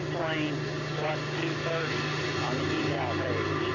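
Indistinct, unintelligible voices over a steady low hum and faint hiss.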